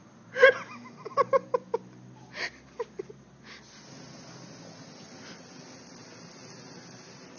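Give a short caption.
Aerosol solvent sprayed through an open flame as a makeshift flamethrower.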